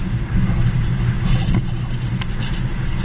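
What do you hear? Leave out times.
Vehicle engine droning steadily with tyre and road noise from driving on a gravel dirt road, with a few short clicks and knocks from the rough surface.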